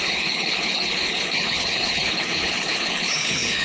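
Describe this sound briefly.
Fire truck engine running steadily to power its aerial ladder platform.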